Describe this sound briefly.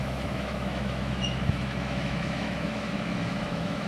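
A steady low engine hum running without a break, with no clear change in pitch or loudness.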